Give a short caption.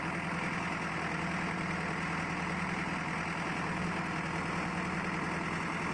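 JCB backhoe loader's diesel engine running steadily under the work of the backhoe arm as it digs and lifts a bucket of rubble.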